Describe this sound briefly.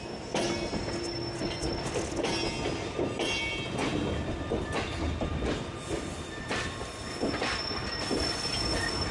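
Passenger coaches rolling slowly along the track, their wheels giving irregular sharp clicks and knocks over rail joints and points, with brief thin wheel squeals.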